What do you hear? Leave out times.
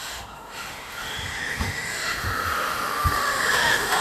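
Arrma Infraction V2 6S RC car's electric motor and drivetrain whining as it drives past on wet tarmac, with tyre hiss.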